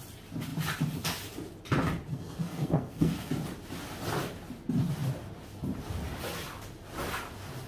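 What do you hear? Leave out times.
Cardboard packaging and plastic wrap being pulled and handled around a wooden shoe rack: irregular rustling, scraping and knocks.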